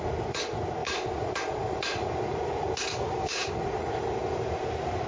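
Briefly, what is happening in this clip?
Hand hammer forging a hot leaf-spring steel bar on an anvil.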